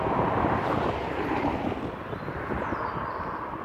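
Road traffic going past, a rush of tyre and engine noise that swells and then fades, with wind buffeting the microphone.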